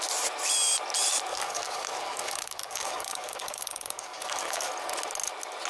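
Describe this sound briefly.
Hammer striking a chisel on a partly drilled-out steel ball joint rivet, a series of irregular sharp metallic strikes knocking the leftover rivet ring off the control arm.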